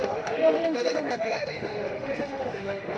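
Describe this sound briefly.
Overlapping chatter of a group of men talking at once close by, starting a moment in.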